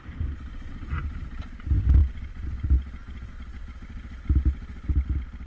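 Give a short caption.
KTM enduro dirt bike engine running under throttle with wind rushing on the helmet camera.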